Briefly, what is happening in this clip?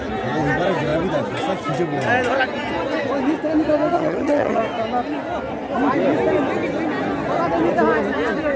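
Crowd chatter: many voices talking and calling out over one another at once.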